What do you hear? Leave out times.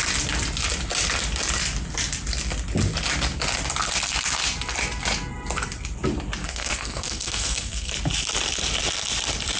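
Crinkling of foil-and-plastic instant-noodle seasoning sachets being handled, torn open and shaken out over the noodles.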